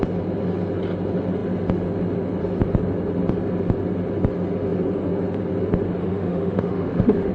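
Steady low hum and hiss of an old lecture recording's background, with a few faint clicks.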